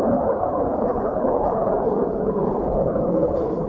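F-16 fighter jet engine roaring steadily in flight, a loud, even rumble heard from the ground.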